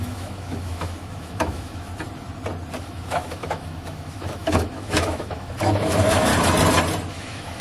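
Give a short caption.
Brother sewing machine stitching in two short runs.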